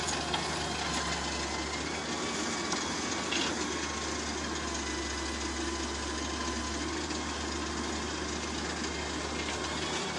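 Steady diesel engine drone of a wheeled Hitachi excavator working at close range as it digs and loads soil into a tractor trolley, with a tractor engine running alongside. A thin steady whine sits over the engine.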